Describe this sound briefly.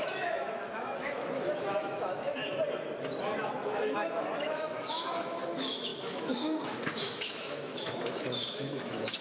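Épée fencers' footwork thumping and stamping on the piste, with sharp clicks of blades meeting, during a bout.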